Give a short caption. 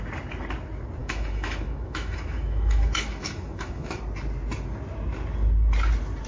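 Scattered small clicks and knocks of hard plastic being handled as a screw is tightened from underneath a baby walker's plastic toy tray, over a steady low rumble.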